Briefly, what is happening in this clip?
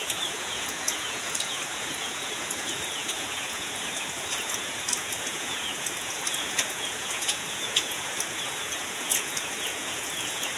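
Steady rain falling on muddy ground and shallow puddles, with many sharp drop splashes scattered through the hiss.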